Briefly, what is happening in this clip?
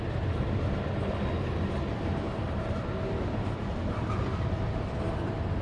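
Freight train of tank cars rolling past: a steady rumble of wheels on rail.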